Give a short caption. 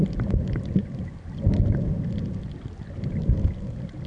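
Underwater sound picked up by a camera sealed in a plastic waterproof bag.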